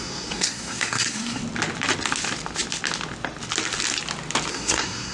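A foil-lined soup-mix sachet crinkling in the hands as it is emptied and handled: a string of irregular crackles.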